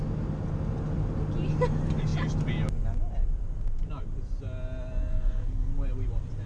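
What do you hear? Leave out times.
Steady low rumble of road and engine noise heard from inside a moving car's cabin, with faint voices in the car.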